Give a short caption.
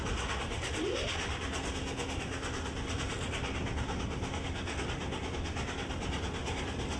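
Southern Pacific 4449, a GS-4 4-8-4 steam locomotive, working hard with a quick, rhythmic exhaust beat from its stack, heard from the window of a passenger car behind it along with the rumble and clatter of the cars on the rails.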